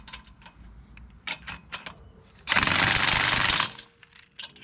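Impact wrench running a lug nut down: a loud burst of rapid hammering lasting about a second near the middle, amid scattered clicks and knocks of tools and sockets.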